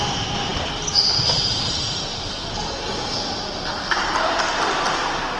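A ball bouncing on a hard court during play, under voices in the hall.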